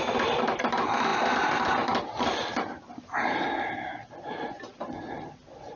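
Laguna 1836 wood lathe's tailstock being wound in to press an antler fountain pen's parts together between nylon pads: scraping and small clicks, loudest for the first three seconds, then quieter and fading out.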